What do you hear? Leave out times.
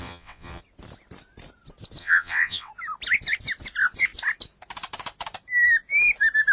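White-rumped shama (murai batu) singing: varied whistled phrases, gliding notes and fast trills, mixed with rapid dry clicking rattles.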